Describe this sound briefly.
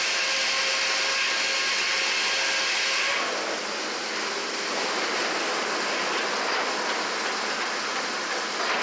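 Sawmill head saw cutting through a log.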